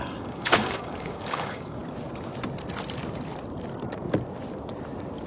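Wet crab-trap rope hauled hand over hand into a kayak, with steady wind and water noise. A few short sharp knocks and rubs ride on top, the loudest about three-quarters of a second in.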